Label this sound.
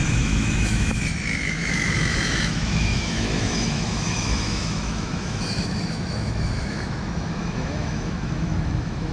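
road traffic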